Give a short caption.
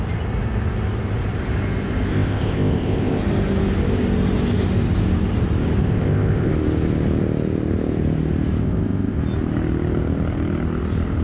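Steady city road traffic.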